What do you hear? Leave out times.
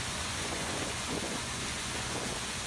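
Grand Cascade fountains, with the Samson fountain's tall jet and the many surrounding jets falling into the basin, making a steady, unbroken rushing splash of water.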